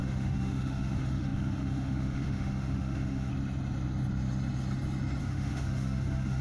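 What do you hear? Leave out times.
Kubota DC-35 combine harvester running steadily at full speed while harvesting rice.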